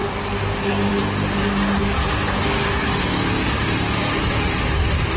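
An engine running steadily somewhere off-picture: a low droning hum over general outdoor background noise.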